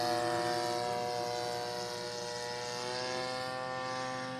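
Single-cylinder two-stroke DLE 35cc petrol engine of a radio-controlled Corsair model plane in flight overhead, a steady propeller drone whose pitch creeps up slightly in the second half.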